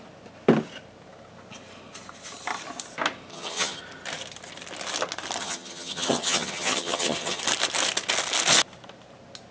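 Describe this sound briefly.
Two light knocks.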